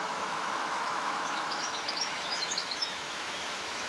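Steady rushing of floodwater running across and beside the road, with a few bird chirps about one and a half to two and a half seconds in.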